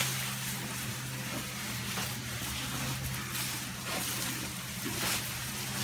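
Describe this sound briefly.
Cows eating fresh-cut CO3 fodder grass from a concrete manger.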